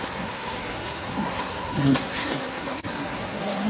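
Steady background noise with a faint steady tone, and a short murmured "mm" from a person about two seconds in.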